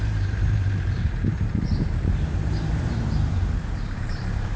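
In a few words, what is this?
vehicle engine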